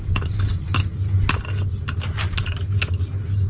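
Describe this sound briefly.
Irregular light clicks and clinks, many in quick succession, over a steady low rumble.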